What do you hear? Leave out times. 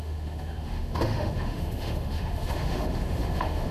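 Schweizer 2-33 glider on its takeoff roll across a bumpy grass field.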